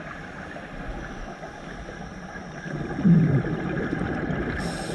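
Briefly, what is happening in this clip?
A scuba diver breathing through a regulator underwater, heard through the GoPro housing: four short hissing inhalations and rumbling, bubbling exhalations in a slow, regular cycle.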